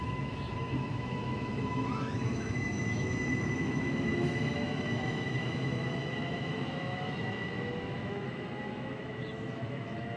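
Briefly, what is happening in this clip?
A Zentralbahn electric train passing at speed with a dense rumble of wheels on rail. After a cut, an electric multiple unit's traction equipment whines in several steady tones.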